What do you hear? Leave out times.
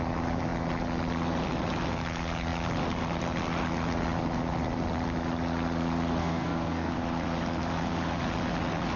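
Light propeller plane's engine running at a steady drone under heavy wind rush.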